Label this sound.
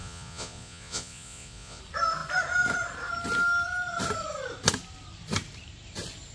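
rooster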